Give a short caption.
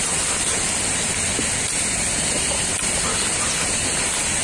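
A person eating rice by hand and chewing.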